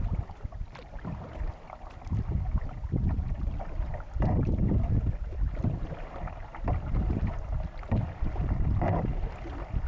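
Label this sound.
kayak paddle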